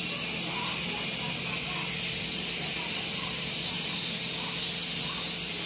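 Steady high hiss with a faint low hum underneath, even throughout.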